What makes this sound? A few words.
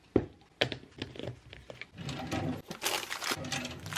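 water dispenser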